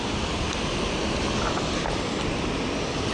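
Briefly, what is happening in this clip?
Steady rush of white water pouring out of a hydro canal spillway's gates, with wind on the microphone.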